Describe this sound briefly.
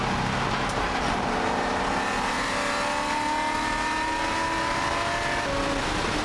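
Race car engine heard from inside the cockpit at full race pace. It revs up repeatedly, its pitch climbing through each gear and dropping back at the shifts and braking.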